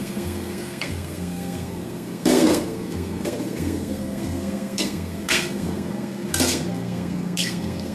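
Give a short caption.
Steel spatula stirring vegetables and broth in a non-stick wok, scraping and knocking against the pan in a string of sharp clanks.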